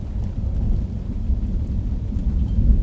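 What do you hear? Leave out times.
Thunder.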